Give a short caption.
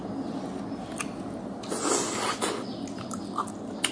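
Close-up eating sounds of a person chewing a soft steamed bun and black bean noodles: wet mouth clicks and smacks scattered throughout.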